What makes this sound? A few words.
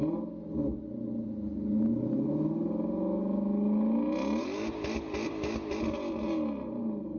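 car engine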